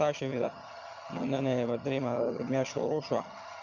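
Speech only: a man talking in Pashto.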